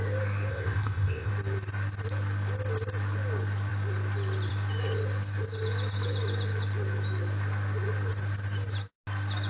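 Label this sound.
songbird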